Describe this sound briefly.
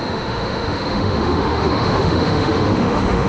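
Bombardier Flexity M8D-NF2 electric tram passing close by, its wheels running on the rails with a high steady whine.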